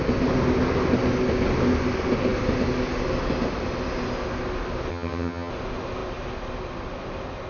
above train tracks, near Kyoto Station - shinkansen, passengers trains, cargo, crows
... and audible microphones